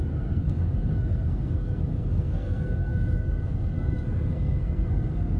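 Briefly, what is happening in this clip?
Airbus A320 cabin noise on the landing approach: a steady, even rumble of engines and airflow, with a thin steady whine above it.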